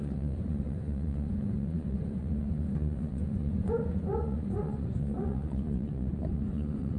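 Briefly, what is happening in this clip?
Steady low rumble of an Airbus A321-200's engines heard inside the passenger cabin as the airliner moves slowly on the apron.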